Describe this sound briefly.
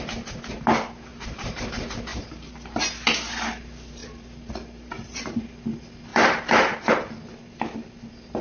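Knife cutting vegetables on a cutting board.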